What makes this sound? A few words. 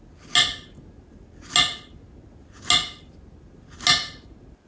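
kitchen utensil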